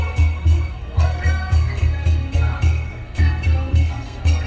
Ketagalan Boulevard - Protest
Proposed by the masses are gathering in, Sony PCM D50 + Soundman OKM II
Taipei City, Taiwan